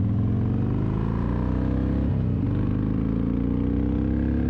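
Harley-Davidson V-twin motorcycle engine accelerating under way with wind rush. It rises in pitch, drops as it shifts up about two seconds in, climbs again, and shifts once more near the end.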